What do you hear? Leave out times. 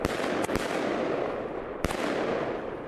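Blackbox Vogelschreck firework battery firing shot after shot.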